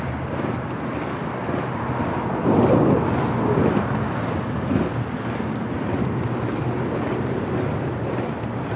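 Wind rushing over the microphone of a camera riding along on a bicycle, mixed with road traffic noise, with a louder rush about two and a half seconds in.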